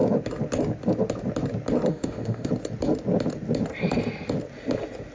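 White foam slime being squeezed and kneaded between bare hands, giving a string of wet, sticky clicks and pops several times a second as it stretches and squelches.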